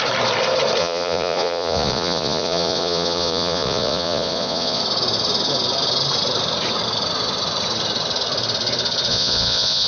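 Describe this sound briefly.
A 16mm-scale live steam locomotive running on a garden railway, with a steady steam hiss and light mechanical noise as it approaches. Voices talk indistinctly in the background.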